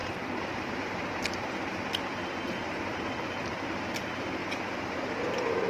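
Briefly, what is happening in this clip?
Steady background hiss with scattered faint clicks.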